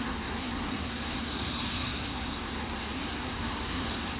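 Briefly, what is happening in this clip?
Large vertical band saw running with a steady, loud drone while teak planks are fed through the blade by hand, with a few brief high squeaks from the blade in the wood.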